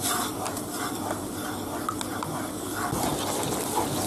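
Wooden spoon stirring a thick flour-and-stock sauce in a non-stick frying pan as it is brought to the boil: faint, soft stirring with a few small ticks.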